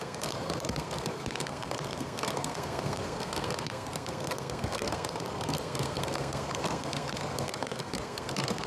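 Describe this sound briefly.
Floodwater pouring over a dam spillway: a loud, steady rush.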